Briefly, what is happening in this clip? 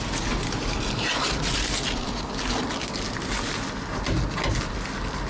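Green masking tape being peeled off a metal dash panel and crumpled in the hands.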